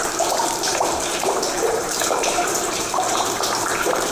I have found some hole in watertower to put my small mics in...
Utenos apskritis, Lietuva